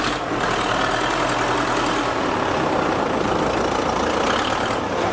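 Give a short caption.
Diesel engine of a 1974 Case backhoe running while it plows snow.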